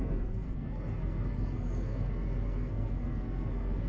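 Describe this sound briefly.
Tractor engine running, heard from inside its cab.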